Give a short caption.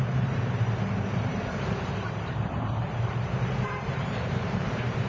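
Diesel city buses and street traffic passing.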